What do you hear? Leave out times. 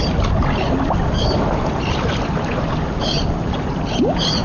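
Steady wind and water noise at the water's edge.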